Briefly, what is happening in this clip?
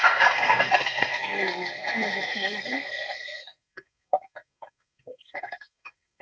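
Thermomix food processor running its blade at speed 9 to chop and grate chocolate pieces: a loud high motor whine with grinding.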